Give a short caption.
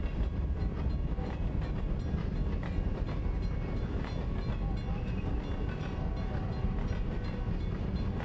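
Freight cars of a manifest train, mostly covered hoppers, rolling past close by: a loud steady rumble of steel wheels on rail, broken by irregular clicks as the wheels cross rail joints.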